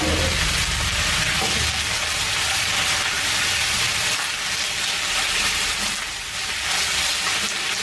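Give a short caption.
Sliced sour bamboo shoots sizzling steadily as they stir-fry in hot oil with fried shallots in a non-stick frying pan, tossed and stirred with wooden chopsticks.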